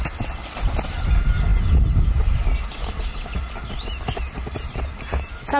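Footsteps of several people running on grass, with irregular thuds and light knocks over a low rumble that is loudest from about one to two and a half seconds in.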